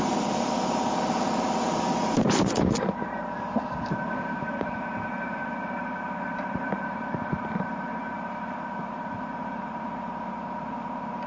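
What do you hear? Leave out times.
Automatic car wash tunnel.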